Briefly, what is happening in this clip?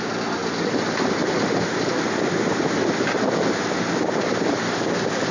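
River ferry under way: a steady low engine hum under the rush of water along the hull, with wind buffeting the microphone.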